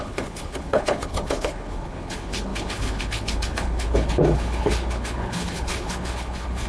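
Wet pumice-and-cement stucco being patted onto a concrete oven dome by a gloved hand: irregular soft slaps and taps, several a second.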